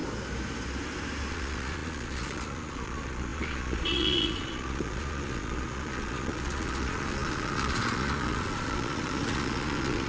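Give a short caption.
Distant diesel locomotive approaching, its engine a steady low rumble.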